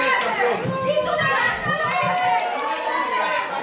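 Many voices shouting and chattering at once from a wrestling crowd, with high-pitched children's voices among them.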